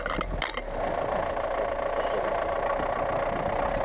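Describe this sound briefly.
GAZ-66 off-road truck's engine running steadily under load as it crawls through snow.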